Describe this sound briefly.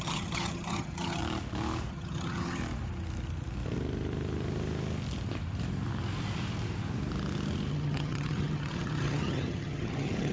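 ATV engines running on a trail ride: the camera quad's engine up close, revs rising and falling, with the engines of the quads ahead behind it. A rough crackling noise rides over the first two-thirds.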